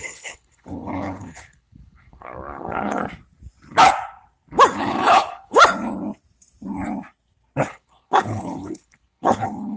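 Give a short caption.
A dog growling in repeated bursts while tugging on a rope toy in play, with short sharp barks mixed in.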